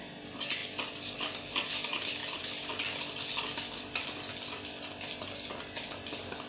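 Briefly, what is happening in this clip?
Wire balloon whisk beating besan (gram flour) dhokla batter in a stainless steel bowl.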